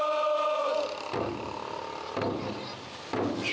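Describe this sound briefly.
Men of the Kokkodesho drum-float team shouting together.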